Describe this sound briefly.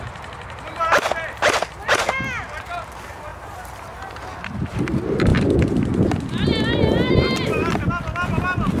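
Men shouting across the field in short calls.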